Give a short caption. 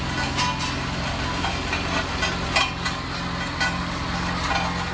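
Engine of a Sakai double-drum ride-on roller running steadily, with scattered light clanks and rattles.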